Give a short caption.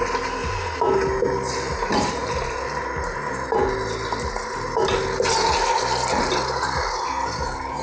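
Raw chicken pieces sizzling as they drop into hot olive oil and ghee in a metal pot, being seared to seal the meat.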